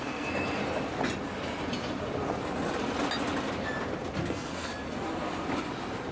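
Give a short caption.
Kicked freight cars, a bulkhead flatcar and a lumber-loaded centerbeam flatcar, rolling freely along the yard track with a steady rumble and scattered sharp clicks from the wheels over the rail joints.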